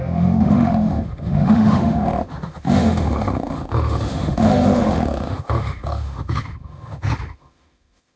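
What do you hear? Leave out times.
A lion and a tiger roaring continuously as they fight.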